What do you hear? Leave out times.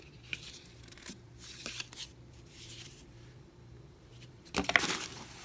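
Paper and plastic packaging crinkling and rustling as a shoe box is unpacked by hand.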